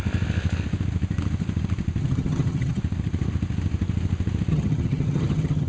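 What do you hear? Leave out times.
Off-road vehicle engine idling steadily close by, a low, even rumble. Faint voices are heard briefly in the background.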